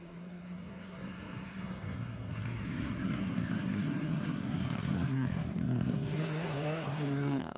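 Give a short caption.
Rally car, a Mitsubishi Lancer Evolution, its engine revving hard through the gears on a tarmac stage. The pitch climbs and drops with each gear change, over several short passes joined by abrupt cuts.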